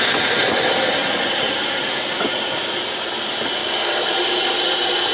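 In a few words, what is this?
steam locomotive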